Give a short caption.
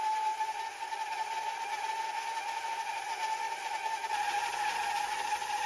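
Ryobi 9-inch benchtop bandsaw resawing a monkey pod slab about 12 inches tall, the blade fed slowly through the wood with a steady whine over the rasp of the cut.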